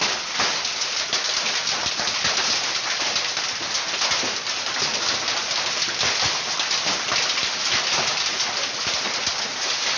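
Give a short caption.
Hail and rain pelting down on a street: a dense, steady hiss with many small sharp clicks of hailstones striking hard surfaces.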